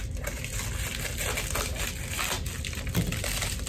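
Small plastic packet crinkling and rustling in the hands as it is cut open with scissors and pulled apart, with a louder rustle near the end.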